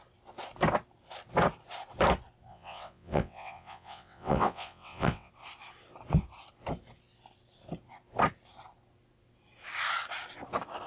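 Pages of a thick book being flipped by hand, about a dozen quick, separate page turns, with a longer rustle of riffled pages about nine and a half seconds in.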